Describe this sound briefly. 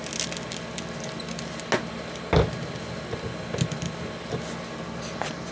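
Handling noise as a cloth poncho is taken off a plastic action figure: scattered short rustles and light knocks.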